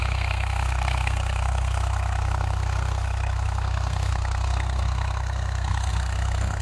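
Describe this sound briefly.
IMT 539 tractor's three-cylinder diesel engine running steadily as the tractor drives slowly along.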